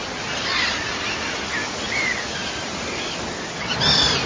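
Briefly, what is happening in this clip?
Steady wash of sea surf against a rocky shore.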